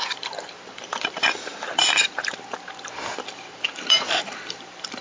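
Someone chewing a mouthful of food, with a few small clicks and scrapes of a metal spoon against a plate; the sharpest click comes about three and a half seconds in.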